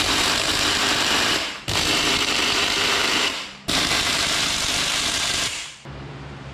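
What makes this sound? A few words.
impact wrench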